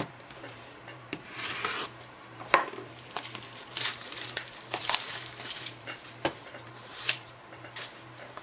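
Rubbing, scraping and scattered clicks of a small cardboard box of 2007 Upper Deck Premier baseball cards being handled and opened.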